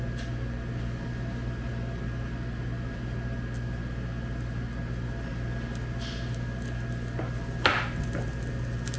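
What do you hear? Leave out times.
An empty nonstick frying pan heating dry over a portable gas stove burner, against a steady low hum.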